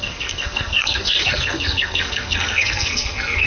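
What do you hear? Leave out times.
Several songbirds chirping and singing at once, a continuous chorus of short calls and whistled phrases over a steady low rumble.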